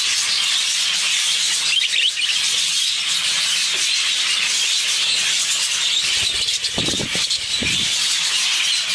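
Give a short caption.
Budgerigars chattering and warbling without a break, a busy scratchy stream of chirps.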